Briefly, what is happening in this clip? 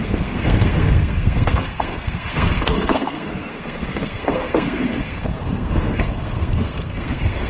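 Wind buffeting a chest-mounted GoPro's microphone as a mountain bike descends fast over gravel and dirt trail, with tyre noise and a steady low rumble. Short rattles and knocks from the bike come through over bumps several times.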